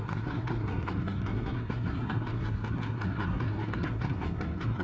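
Boat engine running steadily at low trolling speed, a continuous low hum with a fast even pulse. It cuts off abruptly near the end.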